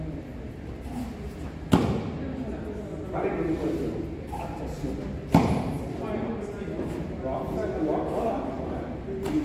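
Two sharp cracks of a karate gi snapping as techniques are thrown, about two and five and a half seconds in, ringing briefly in a large hall. Men's voices talk between them.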